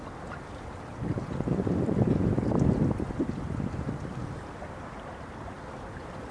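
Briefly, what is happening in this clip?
Wind buffeting a camera microphone on a small sailboat. It comes in three gusts of low rumble.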